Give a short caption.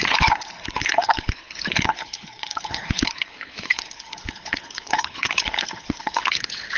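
Water heard underwater through an action camera: irregular sharp clicks and pops with bubbling and sloshing, some clusters of clicks louder than the rest.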